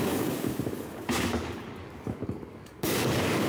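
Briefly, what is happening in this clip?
Black Cat Kingdom 16-shot consumer fireworks cake firing shot after shot.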